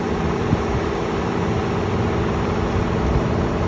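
Steady mechanical hum with a low droning tone under an even background hiss, with one faint tick under a second in.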